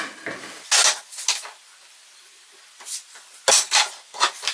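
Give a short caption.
Wooden staves knocking and clattering against each other and the table as they are picked up and set in place: a string of scattered sharp knocks with quiet gaps between.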